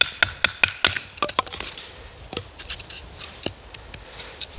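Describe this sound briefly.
Batoning.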